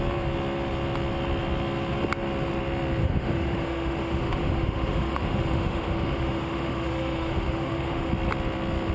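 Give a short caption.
VeloSoleX moped's small two-stroke engine running steadily at cruising speed, a constant droning whine that holds the same pitch.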